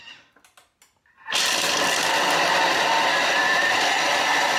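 Thermomix blade spinning at speed 7, chopping bread, onions, peanuts and ginger together. It starts suddenly about one and a half seconds in and runs loud and steady.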